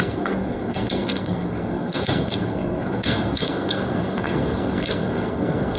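Close-up chewing of chicken wings: a few sharp, irregular crunches and crackles, the loudest about three seconds in.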